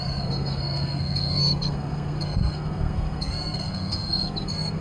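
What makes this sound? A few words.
gyroplane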